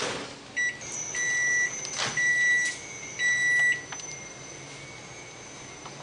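Microwave oven: a door knock, a short beep, then three long beeps about a second apart. The three long beeps are the end-of-cycle signal, sounding as the heated cup of noodles is taken out. A faint high whine runs underneath.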